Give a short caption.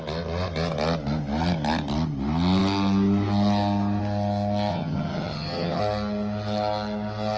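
Radio-controlled aerobatic plane's engine and propeller running.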